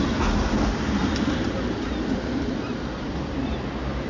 Buitenhof, Den Haag, Nederland - Het Buitenhof, The Hague
General atmosphere, traffic, seagulls and pedestrians on Het Buitenhof in The Hague. Recorded March 4th 2014. Recorded with a Zoom H2 with additional Sound Professionals SP-TFB-2 binaural microphones.
The Hague, The Netherlands, 4 March 2014, ~16:00